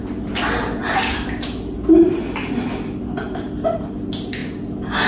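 Thick bath slime squelching softly as a person shifts and lifts a leg in the tub, mixed with a few short, hissy breaths. A brief low sound, the loudest moment, comes a little over one and a half seconds in.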